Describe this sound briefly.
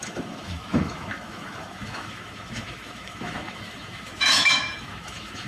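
Metal pots and pans clanking on a gas stovetop.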